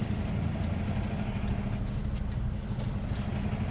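Semi truck's diesel engine running steadily at low speed, heard from inside the cab as the truck backs its trailer.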